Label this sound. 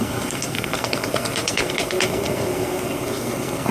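countersink tool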